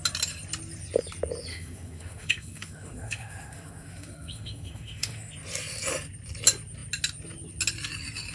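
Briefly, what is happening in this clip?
A metal spoon clinking and scraping on a plate now and then, with chewing, over a steady low rumble.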